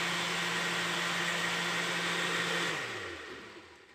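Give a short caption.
Countertop blender with an inverted single-serve cup running at a steady speed, liquefying corn masa with milk.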